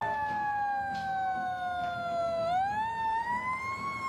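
Fire engine siren wailing: one tone that slowly falls, then rises again about two and a half seconds in and levels off.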